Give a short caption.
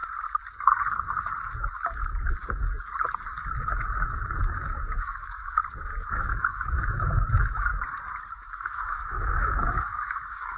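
Muffled underwater sound from a camera held below the surface: a steady hiss with irregular low rumbling surges of water moving against the camera.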